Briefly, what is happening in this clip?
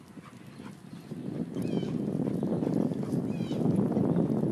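A dog's paws striking asphalt as it runs beside a moving bicycle.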